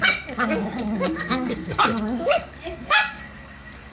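Two puppies play-fighting, yapping and barking in quick short calls, with one loud sharp bark a little past two and a half seconds in.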